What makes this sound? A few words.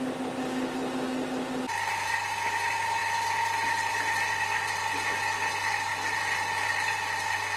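lathe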